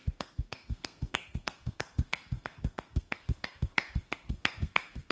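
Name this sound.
head massage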